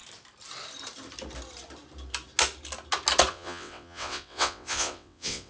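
Irregular sharp clicks and taps from hands working a tennis racquet mounted on a stringing machine: clamps, frame and strings being handled. They come mostly in the second half.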